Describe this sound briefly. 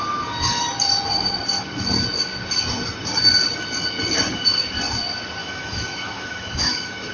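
Vande Bharat Express electric train set rolling slowly past a station platform as it pulls in, with a steady high-pitched squeal of wheels on rail over an uneven rumble and knocking from the running gear.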